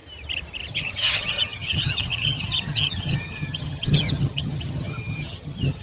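Many small birds chirping and calling in quick, overlapping short notes, over a low, uneven rumble of wind on the microphone.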